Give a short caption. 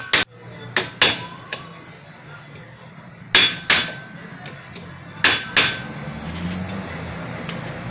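Hammer blows on a heated metal part of an orange juicer motor, struck to loosen it. About sixteen sharp, ringing strikes come in irregular groups of two to four.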